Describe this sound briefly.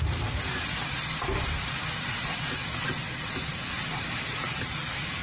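Chicken pieces, potato and onion sizzling in a hot non-stick pan as a wooden spatula stirs and turns them.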